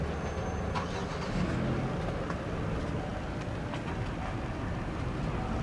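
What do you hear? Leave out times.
Steady low rumble of a vehicle.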